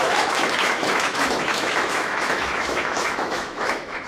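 Small audience applauding with many hands clapping, dying away near the end.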